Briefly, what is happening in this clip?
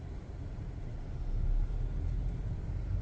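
Steady low rumble of a car's engine and tyres heard from inside the cabin while driving in traffic.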